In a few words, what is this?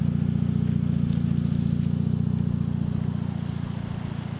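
car engine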